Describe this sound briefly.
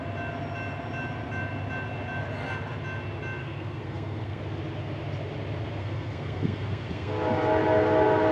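GE D9-40CW diesel locomotive sounding its multi-note air horn as it approaches, in the grade-crossing pattern of two long blasts, one short and one long.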